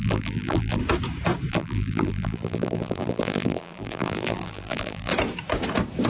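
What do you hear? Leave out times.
A slater's hammer nailing roof slates.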